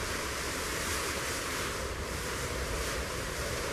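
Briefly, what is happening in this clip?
Storm-at-sea ambience: a steady rush of surf and wind.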